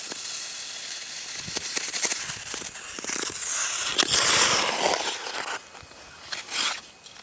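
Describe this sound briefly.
Ice skate blades scraping and clicking on natural river ice as a skater strides closer.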